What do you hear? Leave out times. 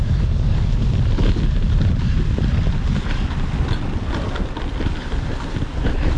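Wind buffeting the microphone of a moving camera: a steady, heavy low rumble with a few scattered clicks.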